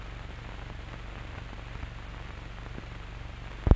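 Steady hiss and low hum of an old cine film soundtrack, with no voice. Two brief loud sounds come near the end, about half a second apart.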